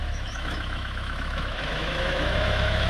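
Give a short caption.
Kubota tractor's diesel engine running under load as it pulls a disc plough through the soil.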